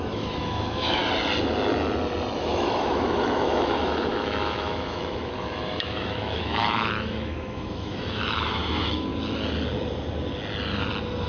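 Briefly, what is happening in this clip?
Gaui X3 electric RC helicopter flying aerobatics: a steady whine from its motor and rotor whose tone sweeps as it moves about.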